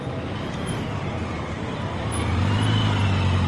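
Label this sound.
vehicle engine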